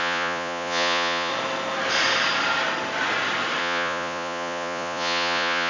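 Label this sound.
machining center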